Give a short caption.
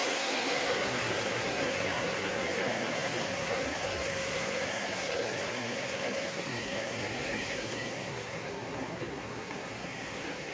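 Automatic car wash dryer blowers running.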